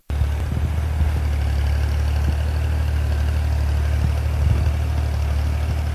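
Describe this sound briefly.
Farm tractor's diesel engine running steadily under load, pulling a cultivator through tilled soil.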